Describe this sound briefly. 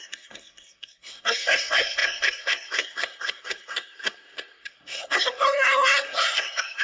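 A baby laughing hard: a fast run of short, breathy giggles.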